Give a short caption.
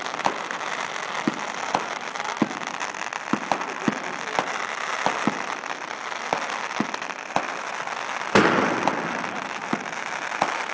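Fireworks display: aerial bursts with a steady crackle and many sharp pops.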